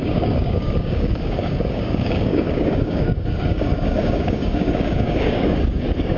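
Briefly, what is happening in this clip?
Snowboard sliding down a groomed piste: the board scraping over packed snow and wind rumbling on the microphone.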